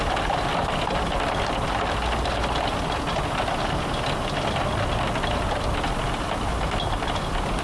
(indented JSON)
{
  "title": "Dekerta, Kraków, Poland - (739 UNI) Rain drops on a roof window",
  "date": "2021-04-03 12:25:00",
  "description": "Rain drops on a glass roof window.\nrecorded with UNI mics of a Tascam DR100 mk3\nsound posted by Katarzyna Trzeciak",
  "latitude": "50.05",
  "longitude": "19.96",
  "altitude": "202",
  "timezone": "Europe/Warsaw"
}